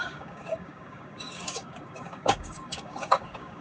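A small cardboard box being torn open by hand: faint scratching and rustling of the packaging, with two sharp clicks in the second half.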